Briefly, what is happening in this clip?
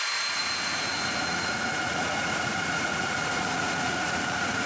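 A steady machine-like drone with hiss.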